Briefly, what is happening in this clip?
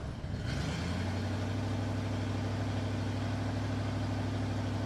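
Small-block Chevy V8 in a 1977 Chevy C10 running through its old, leaking exhaust: a turbo muffler with holes in it, holes in the Y-pipe, no tailpipes.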